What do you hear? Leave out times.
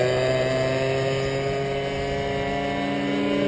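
The internal-combustion engine of a radio-controlled Ultimate aerobatic biplane running in flight.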